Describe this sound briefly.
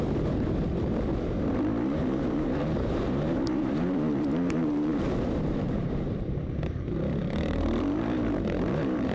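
450cc four-stroke motocross bike engine heard close up from on board, revving up and down continuously as the rider works the throttle and gears.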